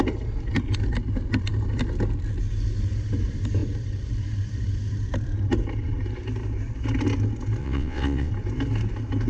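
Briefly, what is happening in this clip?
Cyclocross bike ridden over rough ground: steady low wind rumble on the microphone, with scattered knocks and rattles from the bike.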